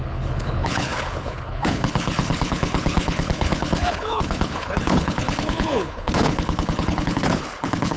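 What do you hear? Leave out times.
Gunfire in a firefight: a couple of single shots.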